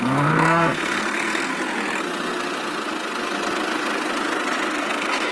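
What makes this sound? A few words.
cow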